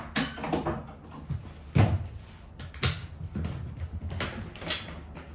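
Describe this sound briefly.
Clicks, knocks and rattles of a Cybex folding stroller being handled and its wheels rolled over a tiled entryway floor.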